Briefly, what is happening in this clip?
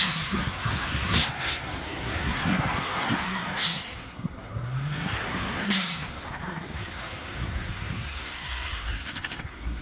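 Audi quattro sedan's engine revving up and down over and over as the car spins donuts in snow.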